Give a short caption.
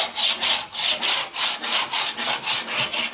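Rub-on furniture transfer being burnished onto a painted wooden bench with a small hand tool.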